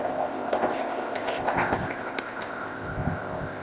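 London Underground 1996 stock tube train running on open track: a steady wheel-on-rail rumble with scattered clicks as the wheels pass over rail joints, easing slightly in level toward the end.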